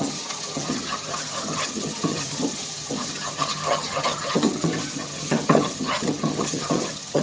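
Onion, tomato and spice masala frying in oil in a pot, sizzling steadily, with a spatula repeatedly scraping and stirring it across the pan bottom. This is the bhuna stage, where the masala is fried down with the freshly added ground spices.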